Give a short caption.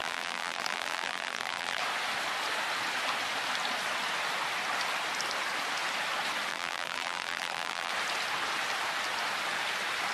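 Steady rain falling: an even hiss with scattered drop ticks.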